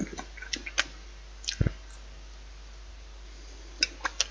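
Knife and fork clicking faintly against a plate: a few light clicks and a duller knock in the first two seconds, then three more clicks near the end.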